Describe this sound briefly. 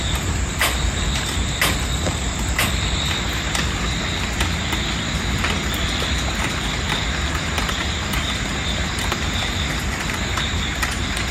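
Steady light rain falling.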